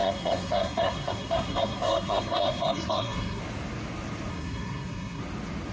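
A vehicle horn sounding a rapid string of short honks, about four a second, stopping about three seconds in. Under it is a steady wash of noise from rain and floodwater.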